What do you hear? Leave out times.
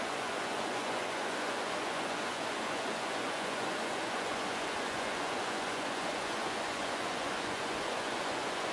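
Waterfall: a steady rush of falling water.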